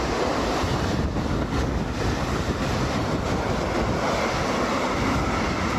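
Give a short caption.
Freight container train passing close by at speed.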